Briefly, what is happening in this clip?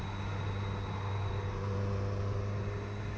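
BMW S1000R inline-four engine cruising at steady revs.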